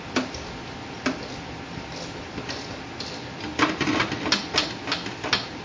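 Irregular sharp metallic clicks and taps from a tool working on the turbo downpipe's band clamp: two single clicks, then a quick run of them over the last few seconds.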